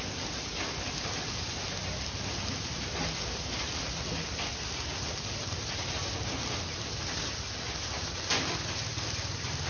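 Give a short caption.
Sparklers burning, a steady fizzing, crackling hiss with a few sharper pops.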